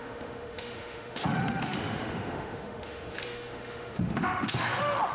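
Kendo exchange: bamboo shinai strikes and stamping footwork on the wooden gym floor, with the fighters' kiai shouts. A sharp strike and yell comes about a second in, and a second flurry of strikes and shouts follows about three and a half seconds in.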